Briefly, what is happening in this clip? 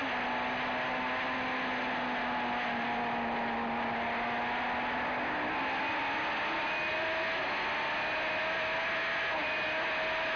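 Racing car engine heard from onboard, running hard at nearly constant revs. Its pitch wavers slightly.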